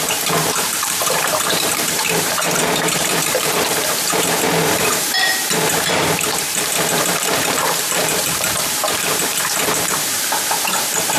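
Cubed potatoes and red onion frying in olive oil: a steady sizzle with frequent light clicks and scrapes throughout.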